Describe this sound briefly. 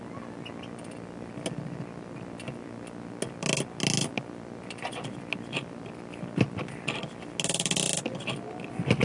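Workbench handling noises as tools and a guitar neck are moved about.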